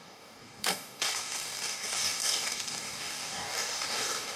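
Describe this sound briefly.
A bow shot at a whitetail deer: one loud sharp crack of the bow firing.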